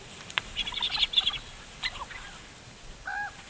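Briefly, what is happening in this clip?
Bird calls at a carcass.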